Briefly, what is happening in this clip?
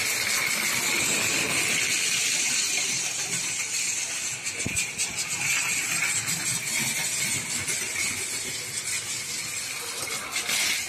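Battery-powered Tomy Plarail CRH380A toy train's motor and gears whirring with a plastic rattle, mixed with clicks of plastic cars and track being handled.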